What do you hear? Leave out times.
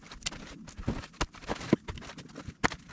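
Small chainsaw cutting a dead, dry branch into short lengths: a low motor hum under a rapid, irregular string of sharp clacks as the cut pieces drop onto the wood pile.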